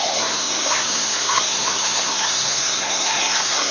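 Water rushing steadily down a rocky channel of a waterfall cascade, a loud, even rush. Faint voices of people calling are heard over it.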